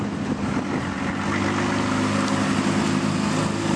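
Turbocharged Volvo wagon's engine running under steady throttle as the car drives toward the microphone, its note holding an even pitch and growing slightly louder.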